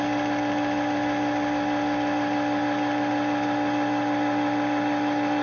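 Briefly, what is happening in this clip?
Brother sewing machine's motor starting up and running at a steady speed with a steady whine, driving the bobbin winder as the bobbin fills with thread.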